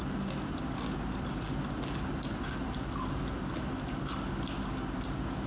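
A person chewing and biting fried chicken close to the microphone, with small mouth clicks and smacks scattered throughout, over a steady low hum.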